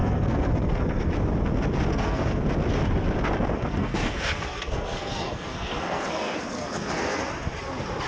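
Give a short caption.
Wind buffeting a motorcycle-mounted camera's microphone at freeway speed, with the motorcycle running underneath.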